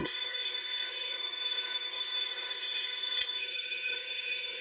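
Hot-air heat gun running steadily to shrink heat-shrink tubing over wire joints: a steady whine of several fixed tones over a hiss of blown air, coming on abruptly just after the start.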